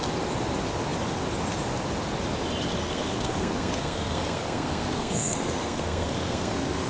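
Steady outdoor background hiss with a few faint, brief bird chirps scattered through it, one higher, clearer chirp a little before the end.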